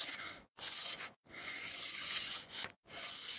Telescopic tool extend
Extending a telescopic tool.
A pair of Sennheiser ME64s into a Tascam DR40.
telescope, garden, metal, metallic, tool, telescopic, extend